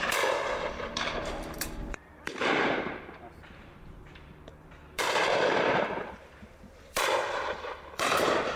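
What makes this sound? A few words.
shotgun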